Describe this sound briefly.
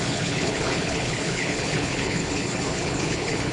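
Traub A-25 single-spindle automatic lathe running, with coolant pouring over the cut and steady machine noise throughout.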